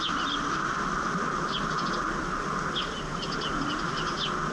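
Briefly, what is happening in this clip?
Insects buzzing steadily, with short high chirps repeating irregularly on top.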